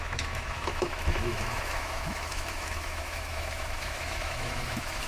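Spaghetti and shrimp sizzling in a frying pan as they are stirred and tossed with wooden utensils. A few light knocks of wood against the pan come in the first second and a half.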